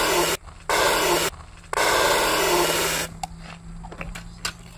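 Aerosol spray can hissing in three bursts, the first two short and the third over a second long.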